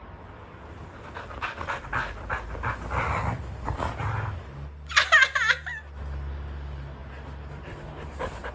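Border collie panting, then giving a high, whining yawn about five seconds in.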